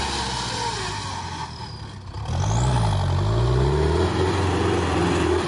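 Sonalika tractor's diesel engine revving hard during a wheelie stunt, pouring black smoke. The revs and loudness sag about one to two seconds in, then climb again and waver up and down as the throttle is worked.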